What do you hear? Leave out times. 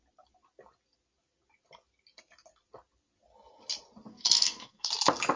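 Light clicks and knocks of a mug and utensils handled at a table.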